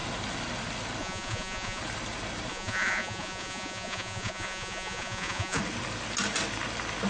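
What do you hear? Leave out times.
Mutton frying in hot oil with onions and spices in an aluminium pot: a steady sizzle.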